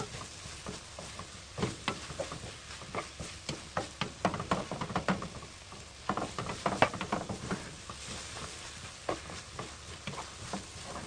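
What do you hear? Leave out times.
Wooden spatula scraping and knocking against a nonstick wok, stirring garlic scapes through a thick chili-paste sauce, over a steady sizzle. The scrapes come irregularly.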